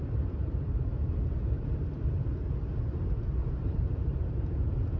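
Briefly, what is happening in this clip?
BMW 760 V12 sedan under way at a steady speed: an even low rumble of engine and road noise that holds without change.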